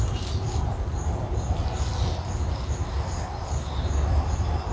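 Outdoor ambience: a faint, high chirp repeating evenly about twice a second, from a small calling animal, over a steady low rumble.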